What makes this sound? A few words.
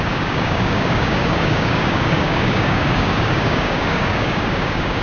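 noise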